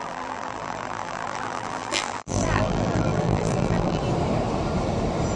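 Steady outdoor hiss of distant traffic, then an abrupt cut about halfway through to the steady low rumble of road noise inside a moving Toyota Prius, with faint voices.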